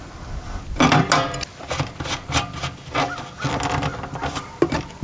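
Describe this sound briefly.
Hand tools on electrical fittings: pliers and a screwdriver working a locknut and the screws of a PVC conduit body under a sheet-metal sub panel box.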